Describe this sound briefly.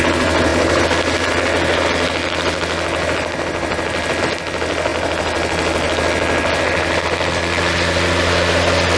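Crop-spraying helicopter with a two-blade main rotor running close by, loud and steady, as it settles from a low hover onto the flatbed of its nurse truck and keeps running there with the rotor turning.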